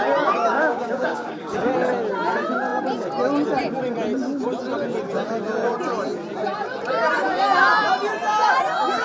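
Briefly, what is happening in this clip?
Crowd chatter: many overlapping voices talking at once.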